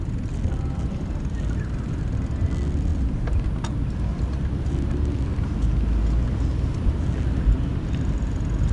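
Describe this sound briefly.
Outdoor ambience: a steady low rumble with scattered sharp clicks.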